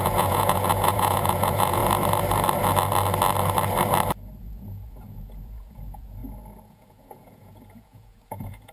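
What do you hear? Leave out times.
Personal watercraft engine running slowly.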